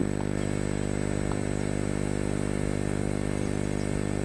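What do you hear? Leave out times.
A steady, unchanging low hum.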